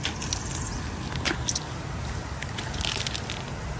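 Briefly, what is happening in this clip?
A large tortoise biting and chewing a cactus pad: faint, scattered crisp crunches and snaps at irregular intervals as it tears off and works the tough pulp.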